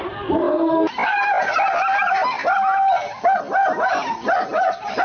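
Dog yelping and barking in a fast run of short, pitched calls, several a second, some drawn out a little longer.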